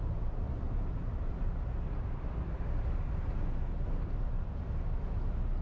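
Steady in-cab running noise of a MAN TGX lorry at motorway speed: a low rumble of engine and drivetrain with tyre and road noise off a wet road surface.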